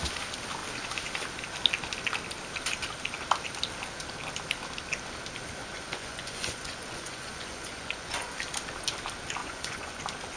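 Bichon Frisé puppies moving about on a laminate floor: scattered light clicks and ticks of small claws and paws, irregular and faint.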